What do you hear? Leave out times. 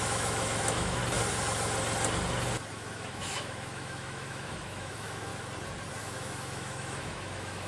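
Kubota L3301 tractor's three-cylinder diesel engine idling steadily during a hydraulic test run.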